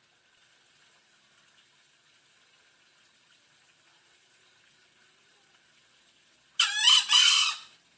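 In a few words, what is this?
junglefowl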